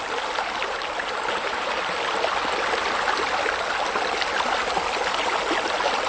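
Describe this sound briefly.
Steady rushing of running water.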